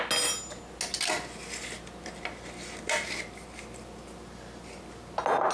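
Metal measuring spoons and glass jars clinking and tapping in scattered sharp clinks, a few at a time. The loudest cluster comes about five and a half seconds in, followed by a short ring.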